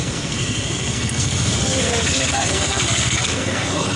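A motor vehicle engine running steadily nearby, a low rumble with an even flutter, with faint voices talking in the background.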